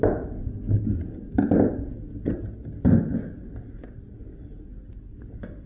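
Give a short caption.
Copper winding coils being pried out of cut electric motor stators: irregular sharp metallic knocks and clinks with short ringing.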